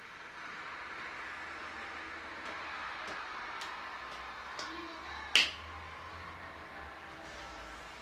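A single loud, sharp click a little past two-thirds of the way through, after several fainter clicks, over a steady rushing background noise.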